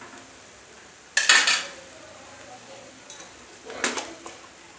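Steel kitchen utensils clanking: a sharp metal clatter with a short ring about one and a half seconds in, then a smaller clank about four seconds in.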